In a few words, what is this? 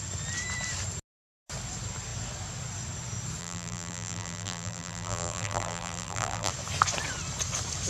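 monkey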